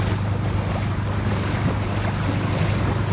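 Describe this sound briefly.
Floodwater sloshing and splashing around a person's legs as he wades and pushes a flat-bottom boat, over a steady low hum and wind on the microphone.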